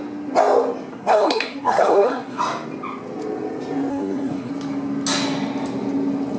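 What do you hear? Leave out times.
Shelter dogs barking.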